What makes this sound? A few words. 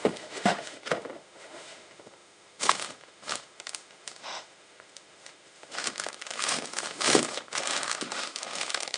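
plastic bag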